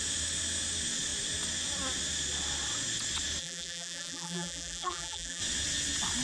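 Steady chorus of insects chirring, a continuous high hum, with a short louder sound about five seconds in.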